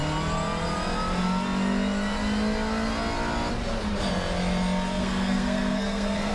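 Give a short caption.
Volvo 544 Sport racing car's four-cylinder engine heard from inside the cabin, running at racing revs under load. The pitch holds.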